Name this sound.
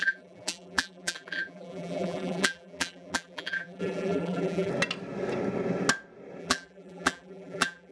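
hammer on anvil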